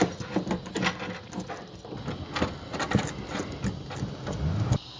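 Thick electrical cable and its wires being handled and fed into a metal breaker panel: irregular scraping, rustling and clicking of the cable against the panel and its opening, stopping abruptly near the end.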